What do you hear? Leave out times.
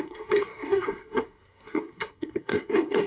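Hands handling a clear plastic enclosure.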